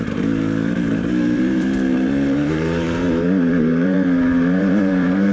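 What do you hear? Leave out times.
2018 KTM 300XC's 300cc single-cylinder two-stroke engine, on its stock expansion chamber and FMF Turbine Core 2.1 silencer, ridden hard off-road: the revs climb and fall again and again as the throttle is worked through the gears, with brief chops off the throttle.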